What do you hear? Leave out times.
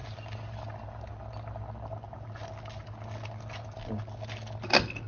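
Pork and fermented bamboo-shoot curry bubbling steadily in an open pressure cooker on the stove, over a low steady hum.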